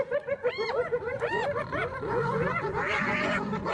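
A chorus of spotted hyenas giggling: rapid overlapping runs of short, high, rising-and-falling whoops, the excited 'laugh' hyenas give while mobbing lions. From about two seconds in, lower growls and harsh snarling join in.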